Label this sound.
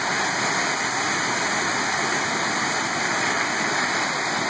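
waterfall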